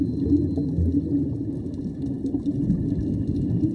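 Scuba divers' exhaled air bubbling up through the water, heard underwater as a steady low rumble.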